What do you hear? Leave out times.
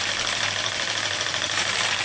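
Märklin toy steam donkey engine running steadily, its piston and crank beating a rapid, even rhythm. A hiss of steam comes from minor leaks in the engine.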